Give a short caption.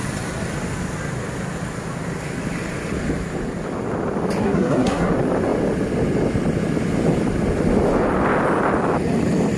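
Wind buffeting the microphone over a steady rumble of street traffic, without a break.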